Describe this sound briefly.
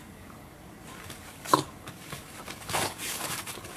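A corgi playing with a tennis ball on artificial turf: about a dozen scattered sharp clicks and knocks from the ball and the dog's paws and mouth.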